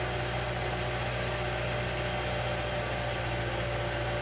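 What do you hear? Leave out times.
Vintage tractor engine running steadily under way, a constant low hum with no change in speed.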